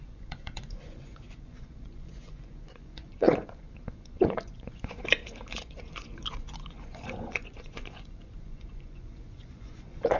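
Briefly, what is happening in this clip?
Close-miked bubble tea eating sounds: plastic straws stirring and knocking in round plastic cups, sips through the straw, and chewing of tapioca pearls and popping boba. The sound is a run of small clicks, with about seven sharp, loud clicks scattered through it.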